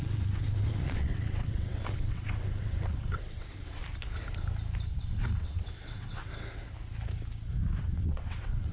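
Footsteps on a rocky dirt trail, a scatter of short knocks and scuffs. A low, even rumble under them stops abruptly about three seconds in.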